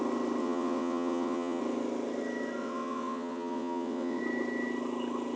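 DuroMax XP16000iH dual-fuel inverter generator running steadily under a heavy load of about 8 kilowatts, making an even engine hum with a strong steady tone.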